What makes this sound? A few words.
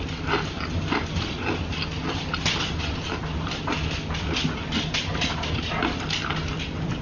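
chewing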